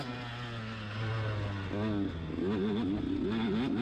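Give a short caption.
KTM SX 125's two-stroke single-cylinder engine revving under load on the motocross track. Its pitch climbs and drops again and again as the throttle is opened and shut, heard from the bike itself.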